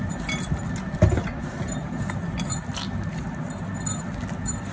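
Bangles jingling and clinking on the wrist in quick, irregular taps while a hand mixes and kneads flour and water into dough in a ceramic bowl, under the soft rustle of the dough being worked.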